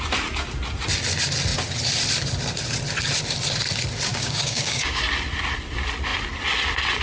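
Crinkly rustling of a thin ripstop-nylon Baggu standard reusable shopping bag being folded and stuffed back into its small pouch by hand.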